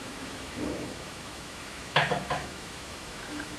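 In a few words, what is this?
room tone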